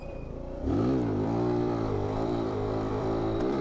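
A 125cc single-cylinder mini bike engine, quiet for the first second, then revved hard to high rpm as the front wheel comes up in a wheelie. It holds the high revs with small rises and dips for about three seconds, and the revs fall away near the end as the throttle closes.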